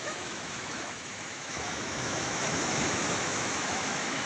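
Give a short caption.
Gentle surf washing onto a sandy beach: a steady rush of noise that swells and eases slowly.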